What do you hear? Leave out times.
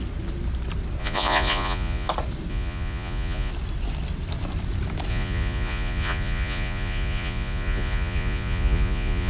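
Wooden spoon stirring and scraping chili marinade in a coconut-shell bowl, with many sharp clicks of spoon against shell over a low rumble.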